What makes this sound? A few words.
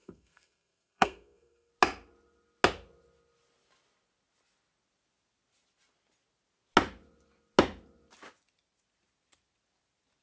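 mallet strikes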